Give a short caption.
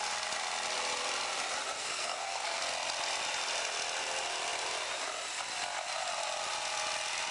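Corded saber saw cutting out a ply-foam wing rib, running steadily as its blade chews through the panel.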